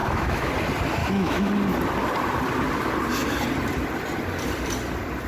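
Street traffic noise from a passing vehicle, a low rumble that fades away. Two short low tones come about one and a half seconds in.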